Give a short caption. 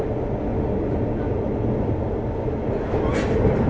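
JR Hokkaido 733 series electric multiple unit running at speed, heard from inside the motor car: a steady rumble of wheels on rail with a few sharp clicks from rail joints.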